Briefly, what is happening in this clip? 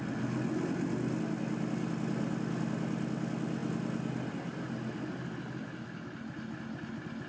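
Toyota 76 Series LandCruiser's 4.5-litre twin-turbo diesel V8 running at the tailpipe of a 3-inch turbo-back exhaust, a steady even pulsing idle.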